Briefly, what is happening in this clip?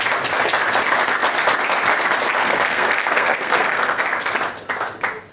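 Audience applauding.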